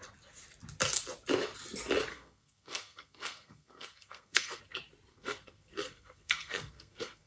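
A person chewing crunchy raw cucumber, a cluster of bites early on, then steady crunches about two a second.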